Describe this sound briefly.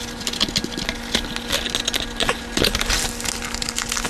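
Cardboard box and plastic packaging being handled while a toy dagger is worked free of its tray: scattered crinkles, rustles and small clicks, coming and going in short bursts.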